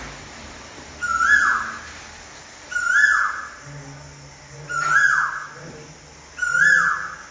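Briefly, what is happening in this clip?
A cuckoo calling.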